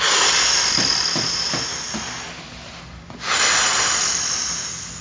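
A man breathing deeply: two long, airy breaths of about three seconds each, the second following a short pause, each fading out.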